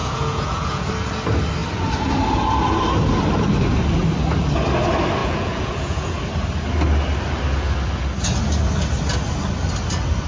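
Ride car running along its guided track, a steady low rumble, with a knock about one and a half seconds in and a few sharp clicks and rattles near the end.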